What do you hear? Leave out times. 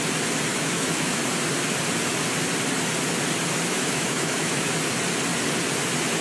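Steady rushing of white water pouring over a low river waterfall, even and unbroken throughout.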